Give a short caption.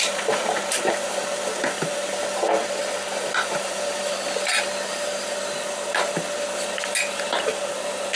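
Rolling pin knocking and clicking against a granite countertop while parotta dough is rolled out.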